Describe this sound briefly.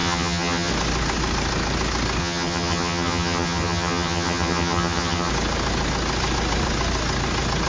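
BMW 3 Series E90 engine idling steadily, with the air conditioning running, heard from the open engine bay.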